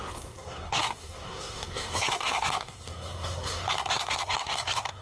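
Airsoft guns firing: a single shot about a second in, a quick burst of four or five shots about two seconds in, and a faster string of about eight shots near four seconds.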